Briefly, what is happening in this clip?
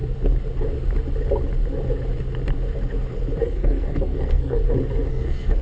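Wind rumbling and buffeting on the microphone of a boat-mounted GoPro Hero 2, with choppy water washing against the hull. Steady and uneven throughout, with no distinct events.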